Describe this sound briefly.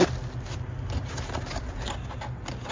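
Handling of a cardboard parts box and its packaging: scattered scrapes, rustles and knocks.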